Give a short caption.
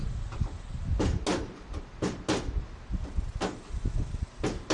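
About a dozen sharp, irregular knocks and clacks as the grille of a 1976 Chevy Blazer is pushed, knocked and fitted against the truck's front end.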